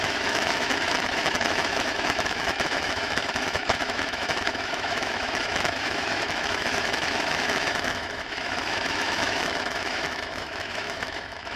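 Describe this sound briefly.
Small RC car's motor and gears whirring while its tyres roll over rough asphalt, picked up by a camera mounted on the car. The noise is steady.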